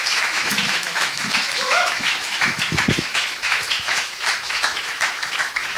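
Live audience applauding, many hands clapping, with one louder knock about halfway through. The clapping slowly dies down and then cuts off suddenly near the end.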